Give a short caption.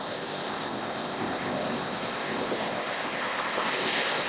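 Range Rover P38 driving toward the camera through a flooded, rutted track, its engine growing steadily louder as it nears.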